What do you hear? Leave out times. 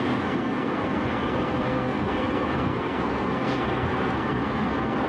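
Running noise inside an E217 series electric train's motor car at speed: a continuous rumble of wheels on rail with steady tones from the traction motors and gearing that change pitch now and then.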